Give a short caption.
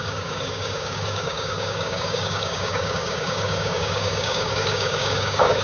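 An engine idling steadily.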